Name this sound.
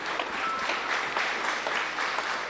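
applause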